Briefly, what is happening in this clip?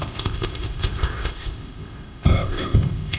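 Boiled potato chunks tossed in a stainless steel mesh strainer to coat them in corn starch: a quick, irregular patter of soft taps and rattles over a low hum.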